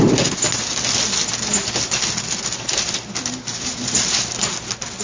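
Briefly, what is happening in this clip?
Burning tinder crackling and rustling as it is handled over a small perforated metal can, with many small irregular ticks.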